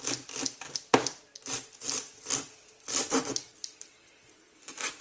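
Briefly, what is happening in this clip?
Chef's knife chopping fresh parsley on a plastic cutting board.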